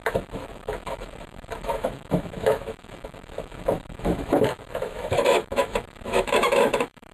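Scattered knocks, clicks and rubbing as an engine valve cover is handled and set down onto the cylinder head, with a denser run of rubbing and clatter late on.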